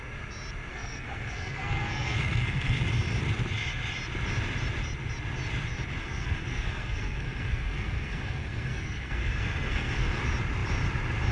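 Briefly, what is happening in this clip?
Wind buffeting the camera microphone in paraglider flight.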